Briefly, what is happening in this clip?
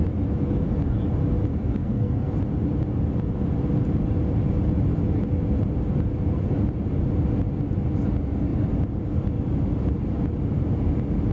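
Airbus A320 cabin noise at a window seat over the wing during the descent to land: a steady drone of engine and rushing air, with a low hum running through it.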